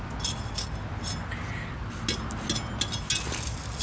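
A handful of short, sharp metallic clinks and scrapes: a claw hammer's steel head knocking against stony, gravelly dirt. The two sharpest strikes come in the second half.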